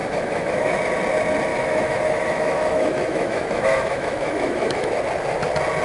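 Model train running along the track, heard from a camera riding aboard: a steady mechanical hum of the locomotive drive with wheel and rail noise, and a few light clicks about five seconds in.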